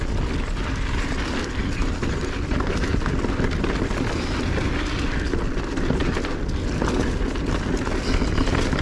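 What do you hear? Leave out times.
Mountain bike rattling steadily over rough dirt trail at speed, with tyre noise and many small knocks from the bike and mount going over roots and rocks.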